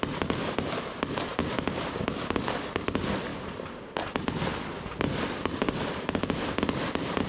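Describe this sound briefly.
Aerial fireworks going off in a continuous barrage: rapid, dense bangs of bursting shells mixed with crackling, with hardly a gap.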